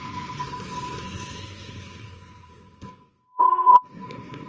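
A low scooter engine running under a steady high tone fades out over the first two and a half seconds. After a click and a moment of silence, a short, loud, pure beep like an edited-in bleep sounds for under half a second, the loudest sound, about three and a half seconds in.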